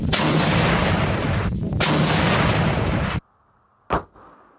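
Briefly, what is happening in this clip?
Scoped rifle fired from the prone position, about ten loud shots in quick succession, each blast ringing out until the next.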